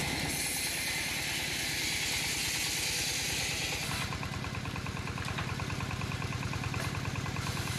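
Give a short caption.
Engine of a homemade bandsaw mill running steadily with an even pulse, not under cutting load.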